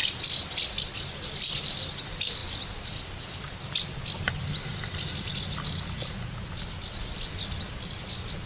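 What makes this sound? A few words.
house martin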